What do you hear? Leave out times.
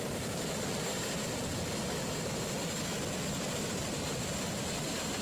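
Green Mamba jet car's jet engine running at full power with its afterburner lit.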